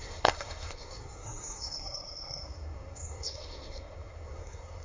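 Forest birdsong over a low steady rumble: a quick run of short high notes, then a falling high call and a few more calls. A single sharp knock sounds about half a second in.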